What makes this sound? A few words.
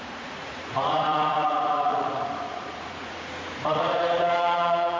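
chanting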